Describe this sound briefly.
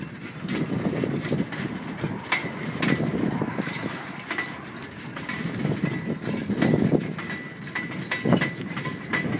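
A two-horse team's hooves clip-clopping on soft dirt as they pull a wagon, with the rattle of harness and wagon.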